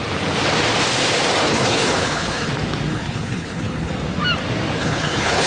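Small sea waves breaking and washing up a sandy beach, swelling to a peak about one and a half seconds in and again near the end. A few faint, short gull calls a little past the middle.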